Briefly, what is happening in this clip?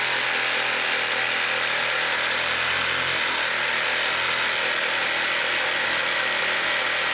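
Cordless reciprocating saw running at a steady fast speed, its blade sawing through stucco along a window frame.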